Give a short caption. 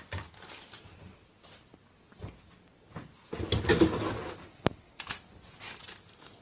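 Scattered handling noises: light rustling and small knocks as a cable is set down on a wooden table and a small bag is picked up and handled.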